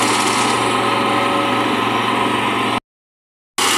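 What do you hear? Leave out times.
Rice combine harvesters' engines running steadily while cutting standing rice.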